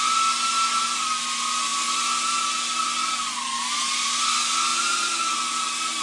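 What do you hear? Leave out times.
Tiny whoop micro quadcopter's motors and propellers buzzing with a high whine in flight, the pitch wavering up and down as it manoeuvres.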